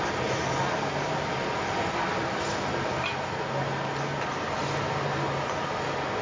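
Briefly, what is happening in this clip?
Steady roar of a high-pressure gas wok burner under a pan of sukiyaki, with a few light clinks of a metal ladle against the pan.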